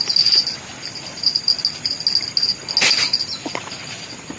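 Insects trilling in a high, pulsing chorus, with one short sharp sound about two and a half seconds in.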